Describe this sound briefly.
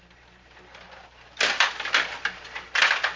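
Stiga table hockey game in play: the rods and plastic players clacking and rattling as they strike the puck and the boards, in quick irregular clicks.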